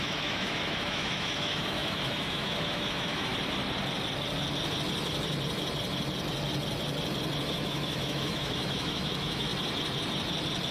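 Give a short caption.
Twin-screw snack pellet extrusion line running: loud, steady mechanical noise with a high whine.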